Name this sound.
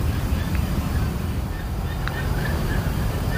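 animal calls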